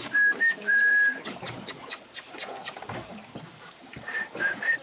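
A person calling monkeys with short, flat whistles, then a quick run of kissing lip-smacks, about six a second, then more short whistles near the end.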